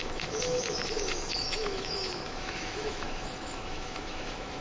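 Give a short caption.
Flint blade scraping horse's hoof fungus tinder into fibres.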